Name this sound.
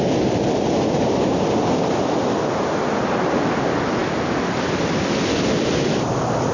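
ocean surf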